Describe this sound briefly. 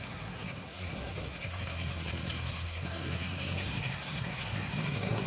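Ford 8N tractor's four-cylinder gasoline engine running steadily at low throttle as the tractor drives, growing louder as it comes close.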